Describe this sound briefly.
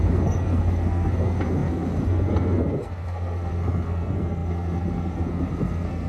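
Heavy earthmoving machine's diesel engine running hard under load.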